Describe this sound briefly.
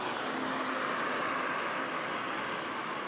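Steady rolling noise of a bicycle ridden along a tarmac road: tyre rumble and a continuous rattle, with no clear breaks.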